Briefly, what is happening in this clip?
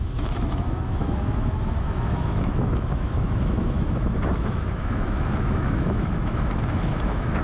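Wind buffeting the microphone while riding a 3000 W electric bike at speed.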